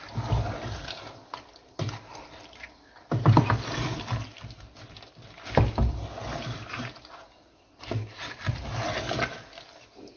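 Wooden spatula stirring a thick tomato stew of meat and fish in a pot: irregular wet squelching and sloshing, with a few sharp knocks of the spatula against the pot.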